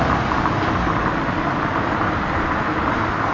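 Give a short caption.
Road vehicle engine running and passing by on a street.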